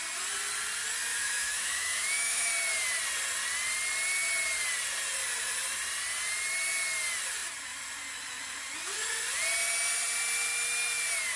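Power drill spinning a Scotch-Brite pad taped to a socket on an extension, honing out a rough lifter bore in a cast iron engine block. The motor's whine rises and falls as the trigger is worked, eases off briefly around the middle, picks up again, and stops suddenly shortly before the end.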